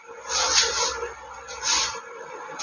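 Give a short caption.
A grass broom swept in short strokes across a smooth concrete floor, brushing loose debris.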